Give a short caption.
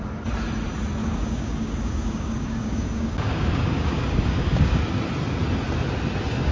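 City street ambience.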